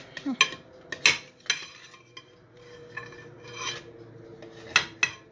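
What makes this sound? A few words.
knife on dish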